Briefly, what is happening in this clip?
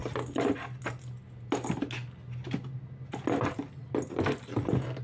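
A small perforated plastic cat ball batted around a cardboard box by a kitten: irregular clatters and rattles as it knocks against the cardboard, with stretches of paws scrabbling on the cardboard floor.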